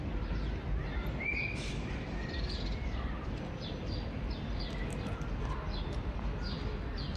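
Small birds chirping: many short, high chirps, several a second, over a steady low outdoor rumble.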